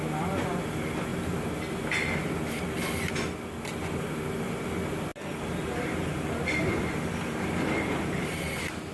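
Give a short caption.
Factory-floor noise: a steady machinery din with voices in the background. A few short runs of a higher whine come from a hand-held brushless electric screwdriver driving screws into plastic water-valve parts.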